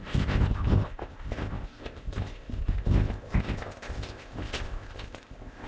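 Running through dense brush: rapid thuds of footfalls and rustling, snapping vegetation, with knocks and rubbing from the jolting camera against clothing.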